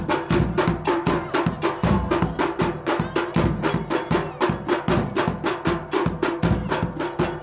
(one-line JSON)
{"title": "Rond de Energiecentrale, Segbroek, The Netherlands - Brassband tijdens Buurtfeest De Verademing", "date": "2012-05-12 14:42:00", "latitude": "52.07", "longitude": "4.29", "altitude": "1", "timezone": "Europe/Amsterdam"}